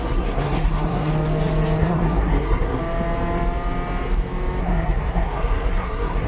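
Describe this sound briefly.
Mazda NC Miata with a 2.5-litre four-cylinder engine at full throttle on track, heard from inside the cabin: the engine note climbs steadily in pitch and drops back at gear changes several times, over constant road and wind rumble.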